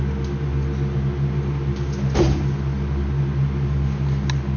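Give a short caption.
A steady low drone of several held tones.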